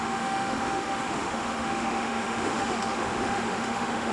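Interior running noise of an Osaka Monorail 3000 series car at a steady speed: rubber-tyre and body rumble with a steady low hum and a steady higher whine from its Hitachi IGBT VVVF inverter drive.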